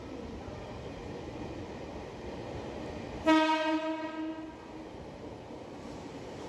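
Red Meitetsu electric train running in, sounding its horn once about three seconds in: a single steady blast of a little over a second. The rumble of the running train carries on underneath.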